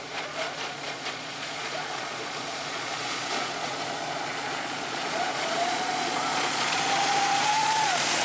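Boat engine running with a steady low hum that grows louder. In the last few seconds a wavering, gliding tone rises over it.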